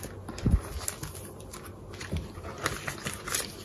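Handling and setting down photobooks and a photo card: light paper and card rustles and taps, with a soft thump about three-quarters of a second in and a smaller one a little past two seconds.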